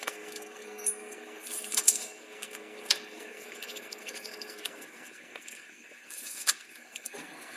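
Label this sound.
hand tools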